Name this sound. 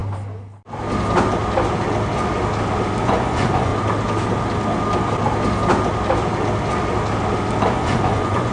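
machinery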